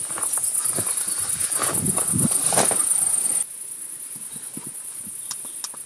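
Crickets chirring in a fast, steady, high-pitched trill, with soft rustles and small knocks of someone moving close by. The whole sound drops quieter a little past halfway and cuts off suddenly at the end.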